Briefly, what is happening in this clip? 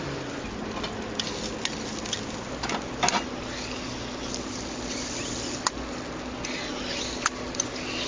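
Burger patties, onions and an egg sizzling on a flat-top griddle, with scattered sharp clicks of metal tongs and spatula on the steel over a steady low hum.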